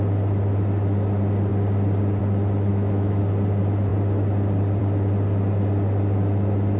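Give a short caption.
Cockpit noise of a Beechcraft Super King Air 350 in flight: the twin turboprop engines and propellers keep up a loud, steady drone with a deep hum of constant pitch, over a wash of rushing noise.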